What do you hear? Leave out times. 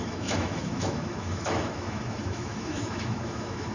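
Kitchen knife striking a plastic cutting board in slow, irregular cuts.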